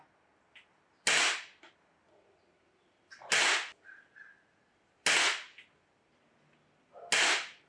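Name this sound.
air rifle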